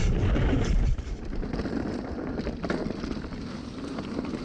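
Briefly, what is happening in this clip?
Mountain bike rolling down a dirt singletrack: tyre noise on packed dirt and leaves.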